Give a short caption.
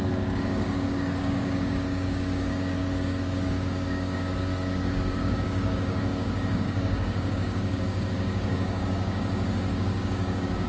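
Gildemeister Twin 65 CNC turning and milling center running, with coolant spraying in the work area: a loud, steady mechanical hum with several held tones over a hiss.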